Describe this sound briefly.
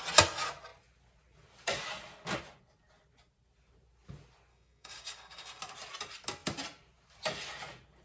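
A utensil scraping against baking pans in irregular bursts as cooked meatballs are moved into a hotel pan.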